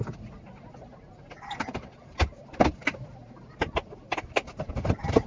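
A series of irregular knocks and clacks, a few every second, from the handling of a wooden cabinet and the things around it.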